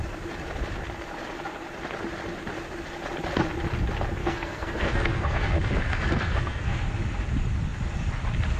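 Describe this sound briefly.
Mountain bike being ridden along a dirt trail: tyre noise and rattle.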